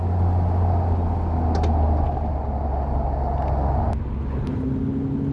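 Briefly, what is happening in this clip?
BMW M Roadster's straight-six engine pulling through the gears.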